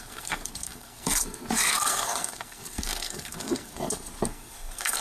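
A spoon stirring a thick cream cheese mixture in a stainless steel bowl, with irregular scrapes and clicks against the metal.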